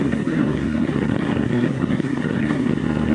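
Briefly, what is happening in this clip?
Triumph America motorcycle's parallel-twin engine running on the move.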